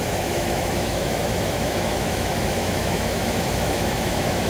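Steady low rumble of a large indoor rink's air handling and room noise, with no distinct hits or calls standing out.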